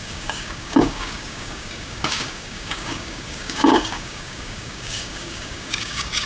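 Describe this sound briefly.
Wooden dowels and a pine base of a pasta drying rack being handled and fitted together: a few sharp wooden knocks and clacks.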